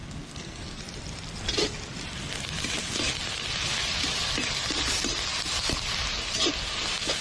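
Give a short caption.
Onions, curry leaves and tomatoes frying in oil in an iron kadai.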